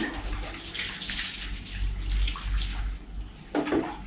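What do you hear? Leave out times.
Hands splashing and rubbing soapy water over a tubeless tyre and its alloy rim, spreading foam along the bead to check for air leaks.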